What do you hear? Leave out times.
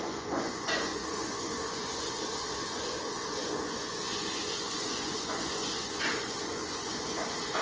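Low, steady hiss of background noise, with a few faint short clicks scattered through it.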